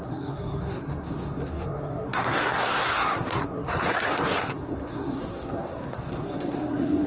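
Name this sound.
plastic bag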